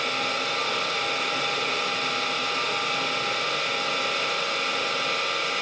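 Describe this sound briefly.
Drill press boring into a crankshaft counterweight to remove weight for balancing.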